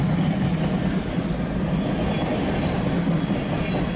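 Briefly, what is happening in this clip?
Freight train boxcars rolling steadily past at close range: a continuous rumble of steel wheels on the rails, with clatter over the rail joints.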